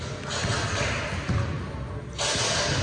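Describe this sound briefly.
A basketball being dribbled on a hardwood gym floor, in irregular bounces, with sneakers squeaking and scuffing on the court.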